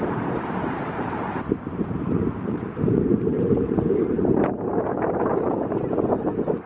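Wind buffeting the camera microphone outdoors, a loud steady rumble and hiss that changes character about one and a half seconds in.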